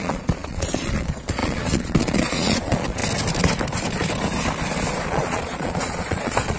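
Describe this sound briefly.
A horse's hooves crunching and breaking through hard, crusted snow as it walks, an uneven run of crunches and knocks.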